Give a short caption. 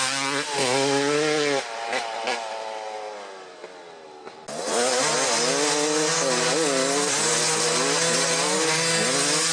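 Suzuki RM250 two-stroke dirt bike engine revving hard as it accelerates, its pitch climbing and dropping back with each gear change. The bike makes three loud runs with quieter stretches between them.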